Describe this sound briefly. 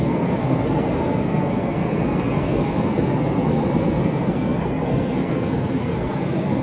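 Sotetsu eight-car electric train passing through an underground station without stopping.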